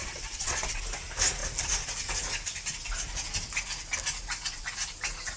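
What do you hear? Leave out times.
Chihuahua puppies panting, with irregular small clicks and scuffles throughout.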